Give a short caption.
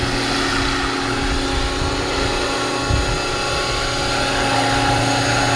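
Scale RC helicopter flying low and settling toward a hover.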